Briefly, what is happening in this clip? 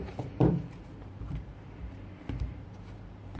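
A deck of oracle cards being handled by hand: two soft thumps of the deck.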